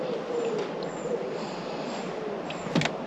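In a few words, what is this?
outdoor ambience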